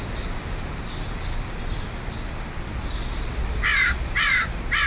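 A crow cawing: four short, harsh caws in quick succession about three and a half seconds in, over a steady low outdoor rumble, with fainter calls earlier.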